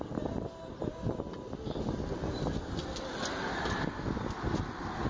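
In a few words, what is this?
car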